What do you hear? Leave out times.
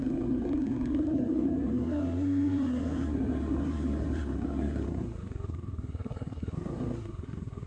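Enduro motorcycle engine revving up and down while riding off-road, its pitch rising and falling repeatedly.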